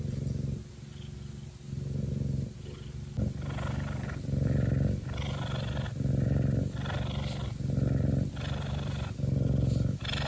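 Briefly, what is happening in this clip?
F2 Savannah cat purring loudly while being scratched under the chin, a contented purr.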